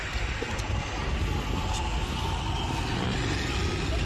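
Steady outdoor motor-vehicle noise with a low rumble and no single event standing out.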